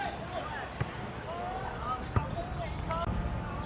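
A football being kicked on the pitch: two sharp thuds, about a second in and about two and a half seconds in, the second the louder, over players' shouting.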